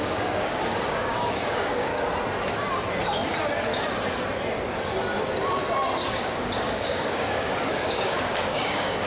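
Crowd chatter filling a school gymnasium, with a basketball bouncing on the hardwood court, typical of a shooter dribbling before a free throw.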